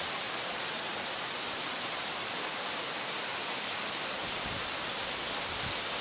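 Small mountain waterfall rushing steadily as it cascades down a rock face, an even, unbroken hiss of falling water.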